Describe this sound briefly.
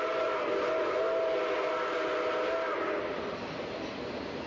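Nickel Plate Road 765's steam whistle sounding a long chord.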